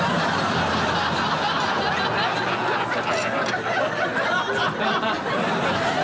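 Studio audience laughing, many voices together, breaking out at once and going on steadily.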